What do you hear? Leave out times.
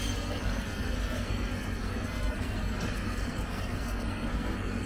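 Steady low rumble of running machinery, even throughout, with no rise or fall.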